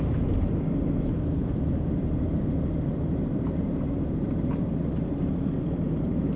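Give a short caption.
Diesel engine of a Takeuchi TB2150 excavator running steadily while loading dump trucks, with a few short clicks and knocks scattered through.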